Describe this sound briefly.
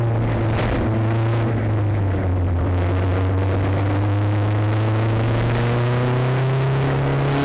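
Onboard sound of a Spec Racer Ford's engine at racing speed, loud.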